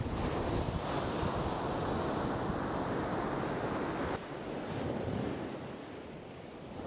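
Ocean surf washing onto a sandy beach, with wind buffeting the microphone. The sound changes abruptly and drops a little about four seconds in.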